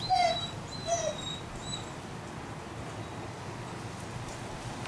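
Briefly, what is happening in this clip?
A dog giving three or four short, high whines in quick succession.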